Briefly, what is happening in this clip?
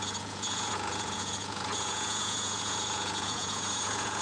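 Metal lathe switched on and running steadily, spinning a diamond lapping wheel in its chuck with a low hum.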